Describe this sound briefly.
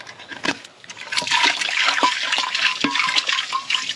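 A spoon stirring a thick mayonnaise dressing: wet squelching and sloshing with light clicks.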